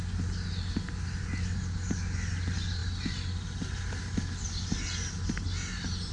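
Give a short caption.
Outdoor ambience: birds calling now and then over a steady low hum.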